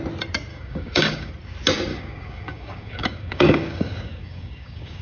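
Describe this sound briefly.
Tire irons knocking and clicking against a small dirt bike wheel rim as a stiff tire bead is levered on: about eight sharp knocks at irregular intervals.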